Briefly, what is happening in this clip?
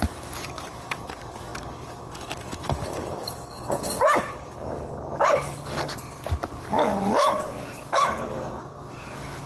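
A dog barking repeatedly.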